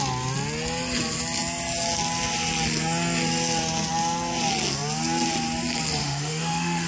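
String trimmer (weed eater) engine running steadily, its pitch dipping briefly and recovering three times as it takes load.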